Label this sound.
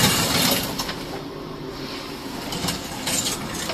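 shower curtain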